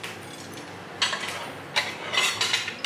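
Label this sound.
dishes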